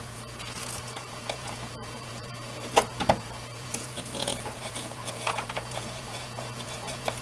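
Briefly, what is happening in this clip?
Insulated hookup wires being handled and rustled against plywood benchwork.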